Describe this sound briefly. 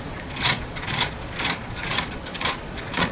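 Small screwdriver backing screws out of the plastic underside of an Asus G73J laptop.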